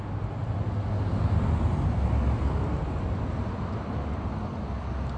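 Steady low rumble of distant road traffic, swelling a little about one and a half seconds in and easing off again.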